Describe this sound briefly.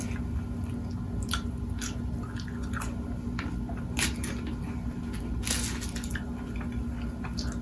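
A person chewing french fries.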